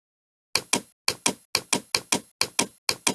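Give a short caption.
Computer mouse clicking: about fourteen short, sharp clicks, mostly in quick pairs.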